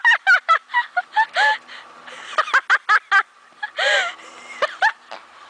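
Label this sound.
animal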